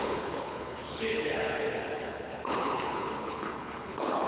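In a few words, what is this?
tennis ball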